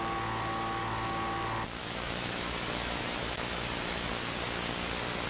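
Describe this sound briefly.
AM radio receiver audio of washing-machine interference (QRM): a whine of several steady tones, pulsing regularly, over static hiss.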